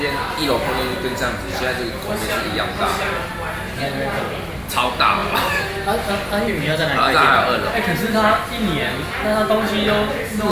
Lane, Section, Luósīfú Rd, Zhongzheng District - in the coffee shop
11 November 2012, 19:34